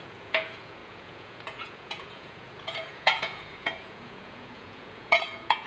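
Steel spoon and bowl clinking and tapping against stainless steel cooking pans as cooked dal is spooned in: a run of irregular sharp taps, some ringing briefly, with a cluster near the end, over a steady low hiss.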